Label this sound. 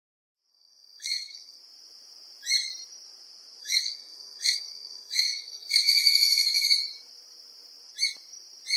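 sparrowhawk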